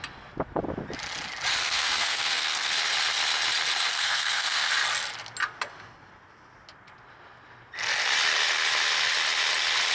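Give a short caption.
Milwaukee cordless ratchet spinning through a swivel socket, backing out the rear hub bearing's 18 mm bolts.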